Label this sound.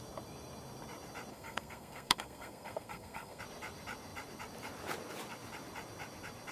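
dog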